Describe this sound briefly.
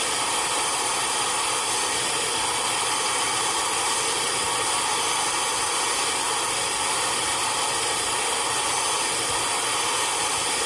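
Vacuum motor of a detailing extractor running steadily with a high whine.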